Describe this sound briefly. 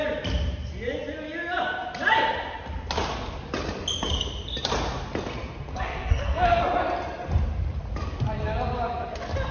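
Badminton doubles rally in a large gym hall: sharp racket strikes on the shuttlecock and players' footsteps thudding on the wooden floor, with players' voices calling out throughout.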